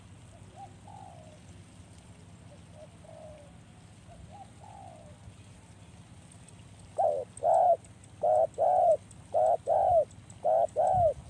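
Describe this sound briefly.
Spotted dove cooing: two long runs of loud, evenly repeated coos.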